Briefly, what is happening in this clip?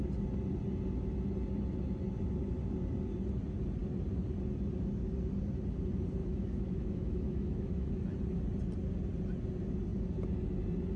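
Airbus A320neo's geared turbofan engines running at climb power, heard inside the cabin beside the wing: a steady rumble with a few steady hum tones through it.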